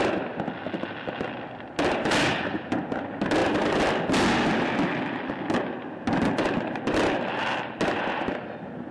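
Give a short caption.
Fireworks going off without a break.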